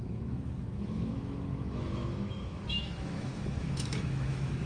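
Steady low rumble of nearby vehicle traffic, with a few small metallic clicks and one brief light metal ring about halfway through, from hands handling small contact-point ignition parts.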